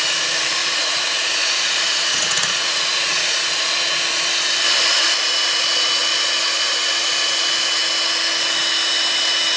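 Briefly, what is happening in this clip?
Electric hand mixer running, its beaters whisking eggs and sugar in a glass bowl.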